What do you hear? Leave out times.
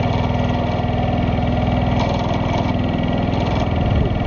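Small go-kart engine idling steadily, close up, while the kart stands still.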